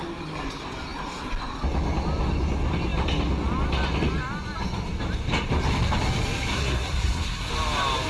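Jurassic Park ride boat moving off along its water flume: a heavy, low rumble that starts suddenly about one and a half seconds in and runs on steadily.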